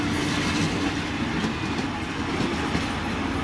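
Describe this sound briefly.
Diesel locomotives moving through a depot yard: a DB class 363 shunter is moving a class 245 and two class 218s, with the engines running steadily and the wheels clacking over the rail joints.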